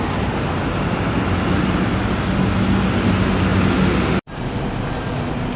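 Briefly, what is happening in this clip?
Steady city traffic noise, a rumble of passing vehicles with an engine drone that swells briefly.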